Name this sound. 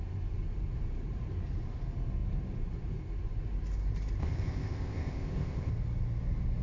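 car interior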